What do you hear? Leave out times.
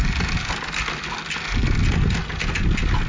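Mountain bike drivetrain turned by hand at the pedal: the new chain running over the rear cassette and derailleur pulleys with a rapid, irregular light clicking as the rear wheel spins. A low rumble of wind on the microphone rises and falls beneath it.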